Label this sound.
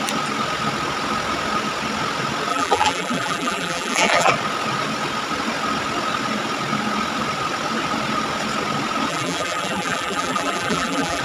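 hum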